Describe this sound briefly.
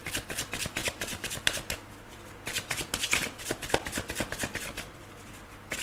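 A tarot deck being shuffled by hand: faint, quick card clicks and flutters in three bouts.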